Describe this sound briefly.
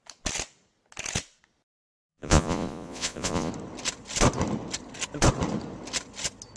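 Gunshots.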